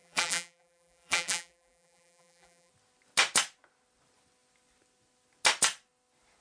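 Pneumatic upholstery stapler firing four times, each shot a sharp double crack, driving staples through the fabric into the chair's wooden seat rail.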